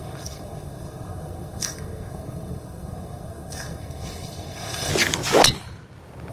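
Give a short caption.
Two golf drives off the tee, each a sharp crack of a driver head striking the ball.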